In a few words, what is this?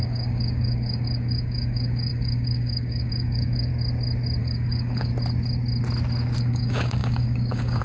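insect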